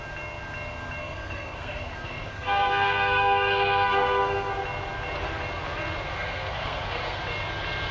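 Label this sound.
train horn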